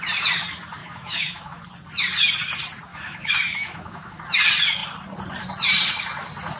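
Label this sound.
baby monkey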